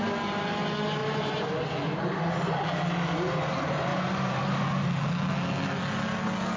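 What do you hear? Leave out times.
A pack of Tuner-class compact race cars lapping a short oval, several engines at high revs overlapping, their pitches sliding up and down as they rev and pass.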